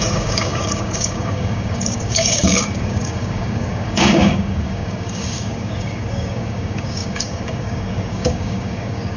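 The last of a pour of chicken stock dripping into a stainless steel pot, with a few sharp knocks, the loudest about three and a half seconds in.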